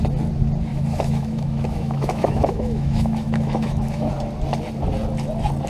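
Footsteps and handling knocks on rocky gravel ground, with a sharp knock about two and a half seconds in, over a steady low motor hum.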